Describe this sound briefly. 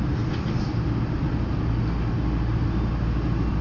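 Hankyu Senri Line electric train running, a steady rumble of wheels on the rails heard from inside the carriage.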